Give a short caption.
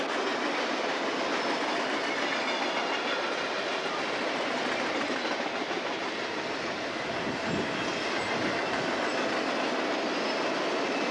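Mixed freight train cars rolling past at trackside, a steady rumble and clatter of steel wheels on the rails.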